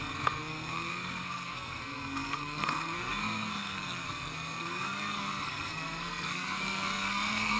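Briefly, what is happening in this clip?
Snowmobile engine running under constantly changing throttle.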